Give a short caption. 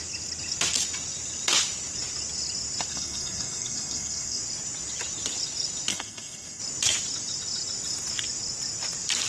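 Dry bamboo stems and brush cracking and snapping as they are pulled and broken.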